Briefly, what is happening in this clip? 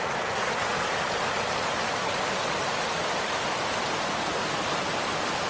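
River water rushing over a low weir and on across the rocks below it: a steady, unbroken rush with no change in rhythm.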